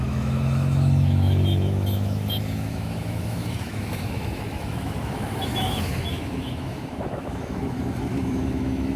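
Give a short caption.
Engines of classic cars running as the cars drive past one after another at slow parade pace.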